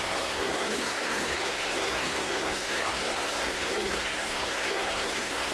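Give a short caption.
Water running and splashing steadily, an even unbroken rush, such as an inflow pouring into a fish tank.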